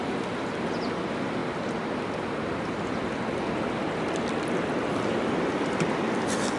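River current flowing over shallow, rippled water: a steady, even wash of water noise, with a few faint clicks near the end.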